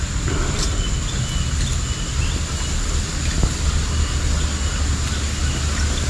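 Insects giving a steady, high-pitched drone over a low rumble, with a few faint short chirps and a couple of soft clicks.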